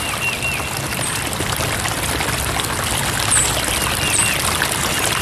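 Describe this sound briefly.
A stream running steadily with a constant trickling, pouring rush of water.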